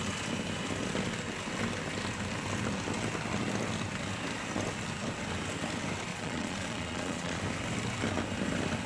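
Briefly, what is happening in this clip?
Electric hand mixer running steadily at speed, its beaters whipping eggs, sugar and ovalet in a stainless steel bowl. This is the long beating that turns the batter pale and thick for a sponge cake.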